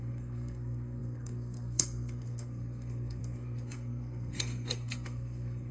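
A Rolex Datejust's metal link bracelet being handled: the clasp clicks sharply about two seconds in, then the links clink and rattle in a short cluster as the watch is set down on a tray. A steady low hum sits underneath.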